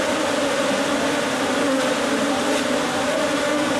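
A colony of Asian honey bees (Apis cerana) buzzing in a steady, even hum.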